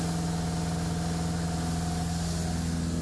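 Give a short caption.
A light aircraft's engine and propeller drone steadily, heard from inside the cabin in climbing flight. The low, even hum holds constant pitch.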